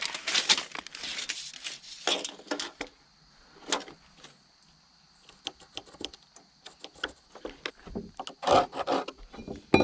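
A tape measure and carpenter's pencil worked over a rough-sawn board: the tape blade rubbing and scraping across the wood, then scattered pencil scratches and light taps, with a few louder scraping strokes near the end as a line is marked against a metal speed square.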